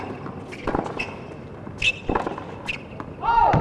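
A tennis serve and a short rally: sharp knocks of the ball being struck by rackets and bouncing on a hard court, about six in all. Near the end comes a short, high-pitched vocal cry.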